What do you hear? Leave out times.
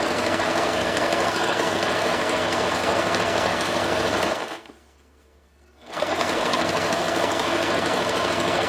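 Singer sewing machine running steadily, stitching along a folded fabric tie with a fast, even needle rhythm.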